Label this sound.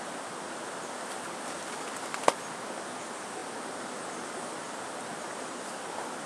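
forest ambience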